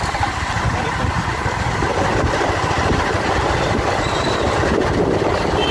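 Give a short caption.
Road traffic going by.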